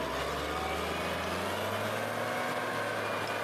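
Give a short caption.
The Cummins 855 cubic inch (14-litre) six-cylinder diesel of a New Holland Versatile 9684 four-wheel-drive tractor running steadily under load while pulling a five-shank ripper.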